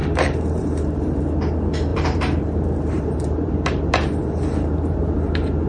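Scattered soft taps and knocks from hands rolling a log of cinnamon-roll and cookie dough in a metal baking pan, over a steady low hum.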